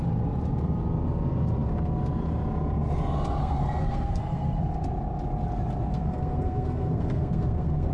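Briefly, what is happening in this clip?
Car driving on a winding mountain road, heard from inside the cabin: a steady low engine and tyre rumble with a thin whine that drifts slowly up and down in pitch.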